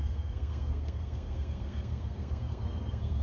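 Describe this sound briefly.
Outdoor background noise: a steady low rumble.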